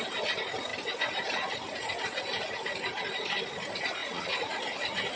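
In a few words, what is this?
lathe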